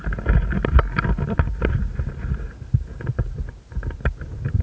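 Footsteps crunching through dry leaf litter and twigs, with irregular cracks and rustles over a low rumble of wind and handling on a body-worn camera's microphone.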